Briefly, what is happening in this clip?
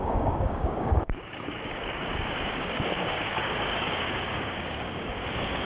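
Shallow seawater sloshing and washing around a camera held at the waterline.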